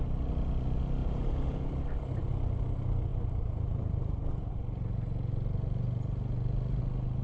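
Motorcycle engine running steadily at low speed, heard from the rider's seat as the bike slows gently.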